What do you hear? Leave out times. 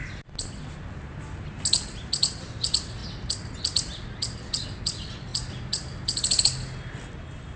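Palm squirrel giving high, sharp chirps.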